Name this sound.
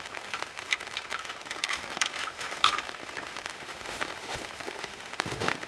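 wind chime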